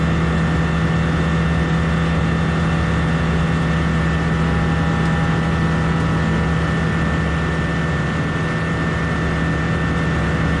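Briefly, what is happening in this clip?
DynAero MCR01 ultralight's engine and propeller running steadily at takeoff power through the takeoff roll, liftoff and climb, heard from inside the cockpit as a steady drone with a low hum.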